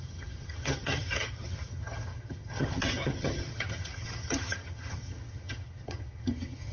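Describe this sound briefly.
Plastic clicks and knocks as a bagless vacuum's clear dust bin is handled and opened.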